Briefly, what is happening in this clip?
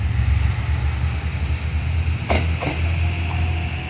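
Train passing, its wheels clicking over the rail joints in a steady repeating rhythm, with a low hum in the first part as it approaches.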